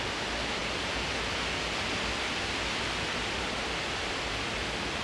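Steady outdoor background noise: an even hiss with no distinct events and nothing standing out.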